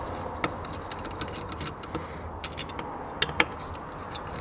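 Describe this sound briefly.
Scattered light clicks and taps of small metal carburetor parts and hand tools being handled during a Rochester Quadrajet teardown.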